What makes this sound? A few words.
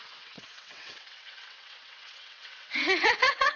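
hiss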